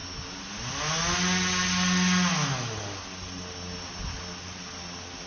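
The small electric motor and propeller of a homemade toy RC aeroplane run up to a higher-pitched whine about half a second in as the throttle is pushed up. It holds there for about two seconds, then winds back down to a lower, steady hum. This is the propeller's power being shown off.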